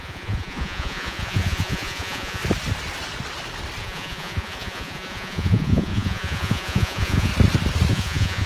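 Steady rush of river water spilling over a low-water crossing and small weir, heard from a slowly moving car. Irregular low thumps of wind buffeting the microphone come and go and are strongest in the second half.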